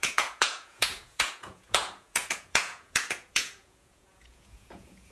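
About a dozen crisp finger snaps in a loose, uneven rhythm, stopping a little past three seconds in.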